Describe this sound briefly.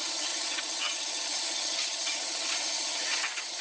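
Shop air compressor running steadily: a constant hum over an even hiss.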